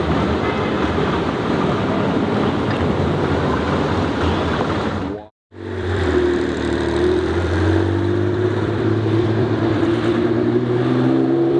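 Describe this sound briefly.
Porsche 911 flat-six running at low speed on the street.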